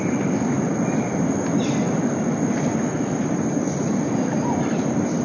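Rainforest ambience: a steady high-pitched insect drone over an even rushing noise, with a few short, faint bird chirps scattered through.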